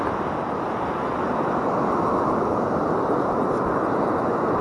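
Steady noise of wind and breaking surf on an open beach, even and unbroken.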